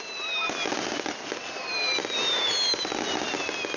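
Fireworks going off in quick succession: a dense run of sharp crackling pops, overlaid by several whistling shells whose whistles each slide slowly down in pitch over a second or two.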